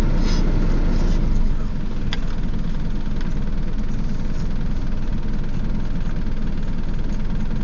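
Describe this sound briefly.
A small truck's engine idling with a steady low rumble, heard from inside its cab.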